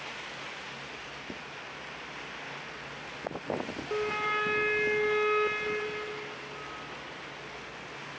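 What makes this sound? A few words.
ship horn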